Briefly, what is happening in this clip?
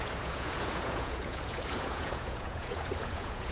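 Steady rush of water with a deep rumble underneath, like sea or a boat's wake.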